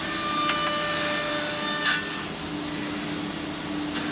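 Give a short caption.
Holztek PRO-R1V9F nesting CNC router's spindle cutting a blue laminated wood panel.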